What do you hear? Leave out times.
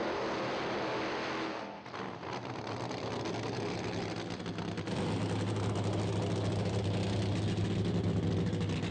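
Nitro funny car's nitromethane-burning 498 cubic inch Hemi V8 running loudly at high power down the drag strip. A steady drone.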